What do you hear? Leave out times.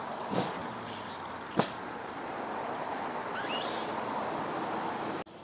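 Small RC truck's brushless electric motor whining, rising and falling in pitch as it is driven, over a steady rushing noise.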